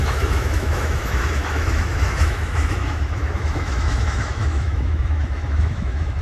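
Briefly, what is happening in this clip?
Freight train rolling past: a steady low rumble of wheels on rail.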